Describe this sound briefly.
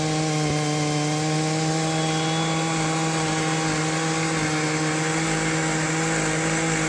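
Stihl MS880 chainsaw, a large single-cylinder two-stroke with a 64-inch bar and skip chain, running flat out under load as it rips a wide oak slab in a chainsaw mill.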